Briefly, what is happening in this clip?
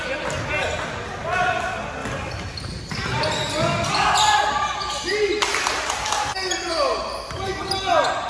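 Basketball being dribbled and bounced on a hardwood gym floor during a game, with indistinct shouting from players and spectators echoing in the large hall.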